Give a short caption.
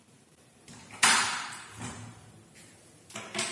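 Several sudden bangs, each trailing off.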